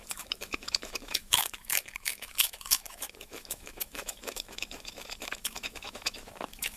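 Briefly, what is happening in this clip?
Close-miked crunching and chewing of crispy fried samosas, a dense run of sharp crackling bites and chews, sped up to double speed.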